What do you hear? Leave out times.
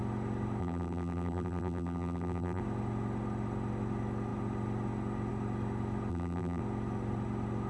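AEG Lavamat 8000 Series front-loading washing machine in its final spin, the drum held at a constant speed after the fast launch: a steady motor hum with a few fixed tones and an even rush over it, its pitch unchanging throughout.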